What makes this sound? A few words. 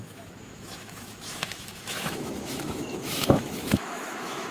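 footsteps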